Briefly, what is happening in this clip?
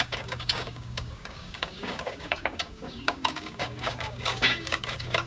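Scissors snipping through a large clear plastic bottle in quick, irregular clicks as the plastic is trimmed down.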